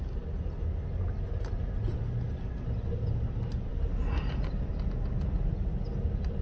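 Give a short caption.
Steady low rumble of motor vehicles.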